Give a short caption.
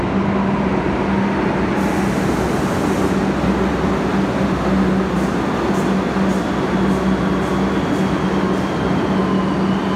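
R62A subway train rumbling into the station and braking to a stop over a steady low hum.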